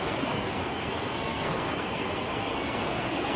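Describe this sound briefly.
Brown floodwater of a swollen river rushing and churning over and around a wooden low-water crossing: a steady, unbroken rush of water.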